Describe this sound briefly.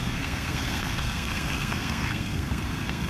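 Pieces of meat sizzling in a camping pot over a portable gas stove, a steady crackling hiss with a low, even rush underneath.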